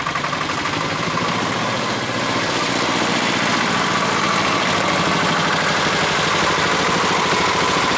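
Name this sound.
tractor engine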